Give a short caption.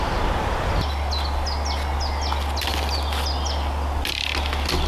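A small bird chirping a run of short repeated high notes, with several sharp cracks and knocks of dry sticks being handled and snapped on the woodland floor.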